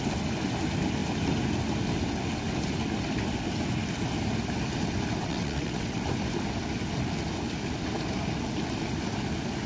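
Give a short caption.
A boat engine running steadily at idle, a constant low drone.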